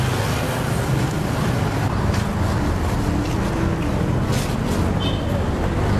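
Steady rumble of road traffic with a low hum, a few faint ticks, and a brief high chirp about four and a half seconds in.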